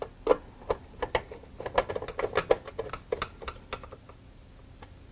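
Quarter-inch nut driver turning a hex-head screw into the sheet-metal bracket of a dishwasher control board tray: a faint, irregular run of small metallic ticks and clicks for about four seconds, then stopping as the screw seats.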